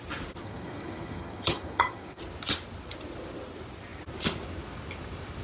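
A handheld lighter being sparked to light a tea light candle: a few sharp clicks, the three loudest about a second or more apart, with fainter clicks between.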